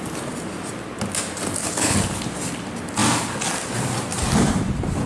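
A cardboard box being opened: scissors cutting its plastic packing straps, then the cardboard flaps scraping and rustling in several bursts as they are pulled open.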